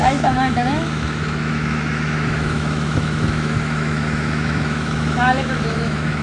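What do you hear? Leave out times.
A steady, unchanging machine hum.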